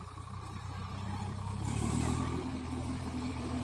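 Swaraj 744 tractor's diesel engine running as the tractor drives across the field, its note rising in pitch and getting louder about two seconds in as it speeds up.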